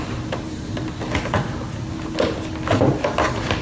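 Scissors snipping at the thin plastic window of a toy box: several faint, short snips at irregular intervals.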